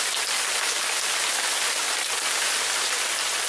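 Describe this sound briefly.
Floodwater rushing past and over a low-level river bridge.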